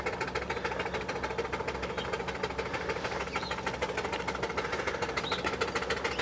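4-inch scale Fowler live-steam traction engine running along the road, its exhaust beating in a fast, even rhythm and growing a little louder as it draws near.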